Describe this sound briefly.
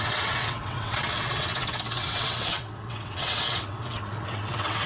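Hand chisel scraping a spinning block of palm wood on a lathe: a rasping hiss that swells and fades with each pass of the tool, over the steady hum of the lathe running.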